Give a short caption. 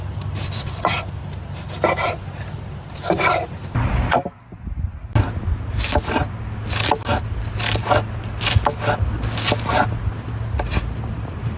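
Large knife chopping tomato and onion on a wooden cutting board.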